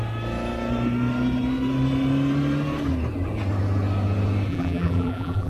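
A Honda motorcycle's engine running on the move, heard from the rider's seat. Its revs rise slowly for about three seconds, then drop and settle into a steady pull.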